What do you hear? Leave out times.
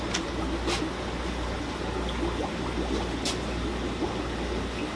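Steady trickling and bubbling of aquarium water, with a constant low hum underneath and a few faint clicks.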